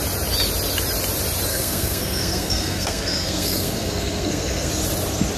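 Outdoor countryside ambience: a steady low rumble with a few faint, high, short bird chirps, and a single sharp click about two and a half seconds in.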